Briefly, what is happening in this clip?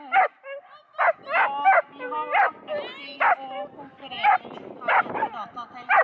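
A dog barking again and again, in runs of quick short barks with brief pauses between them.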